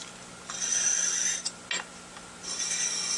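Metal saxophone mouthpiece rubbed across sandpaper on a glass plate: two sanding strokes of about a second each, flattening the mouthpiece table, with a sharp click between them.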